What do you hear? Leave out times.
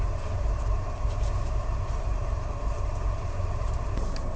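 A Land Rover Defender's engine idling, a steady low rumble heard from inside the cabin.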